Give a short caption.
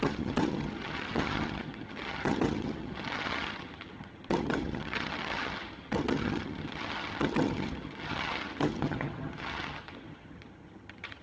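Aerial firework shells bursting in a close string of sharp bangs with crackle.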